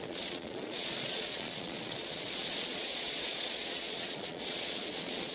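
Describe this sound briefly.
Wind rushing over the microphone of a camera held in an open Test Track ride vehicle running at speed, with the car's running noise beneath.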